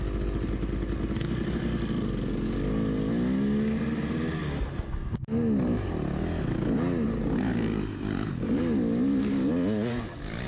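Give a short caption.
A 2011 Yamaha YZ250 two-stroke dirt bike engine revving up and down continually while ridden along a trail, the pitch rising and falling with each throttle change.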